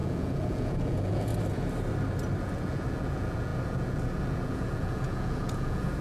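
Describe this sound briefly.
Car driving, heard from inside the cabin: steady low engine and road noise.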